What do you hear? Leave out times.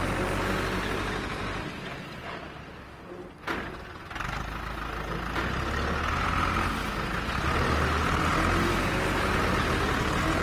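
A heavy engine running and revving in slow swells, with rising pitch as it revs.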